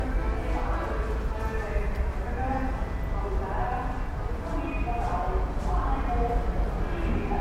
Greifenhagener Brücke, Greifenhagener Str., Berlin, Deutschland - masking game
masking_game - late saturday afternoon next to the stairs down to the s-bahn tracks on the small pedestrian bridge over the s-bahn: in time with the timetables, the incoming and outgoing trains mask the accordion player not far away and the generally gentle atmosphere....and the announcement at the beginning marks our special time..